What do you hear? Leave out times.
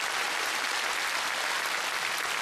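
Studio audience applauding steadily.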